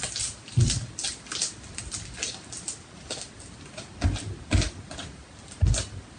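Soft white slime made from soap and shaving cream being squished and stretched between the hands, with many small wet crackles and pops. There are a few low thumps, the loudest about five seconds in.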